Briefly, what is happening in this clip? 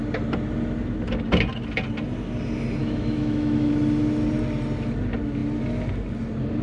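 Bobcat E35 compact excavator's diesel engine running steadily under hydraulic load as it digs dirt, its pitch dipping and recovering as the arm and bucket work.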